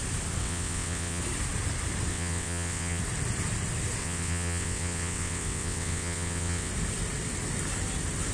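Ornamental fountain: small water jets splashing back into a pool and water spilling over a stone ledge in a thin cascade, a steady, even splashing hiss.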